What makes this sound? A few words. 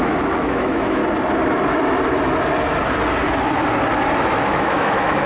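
jet airliner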